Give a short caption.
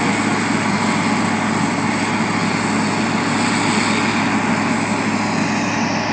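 Heavy diesel engines of a heavy-haul ballast tractor and a large mobile crane running under load as the tractor tows the 500,000-pound crane up a steep grade, a steady low drone.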